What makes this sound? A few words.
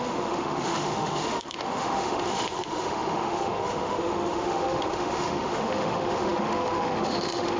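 vending machine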